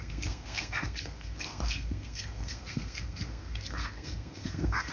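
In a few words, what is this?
rustling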